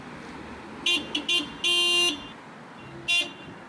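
A car horn honking: a few short beeps about a second in, then a longer blast, then one more short beep near the end.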